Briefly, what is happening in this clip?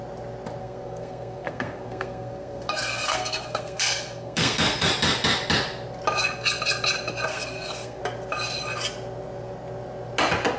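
A metal spoon scraping and clinking against a metal baking pan as icing is spread along its sides.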